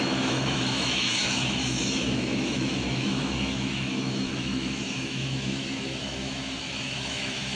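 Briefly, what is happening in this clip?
Dash 8 Q400 turboprop airliner's twin Pratt & Whitney PW150A engines and propellers running as it taxis and turns on the runway: a steady high whine over a layered propeller drone.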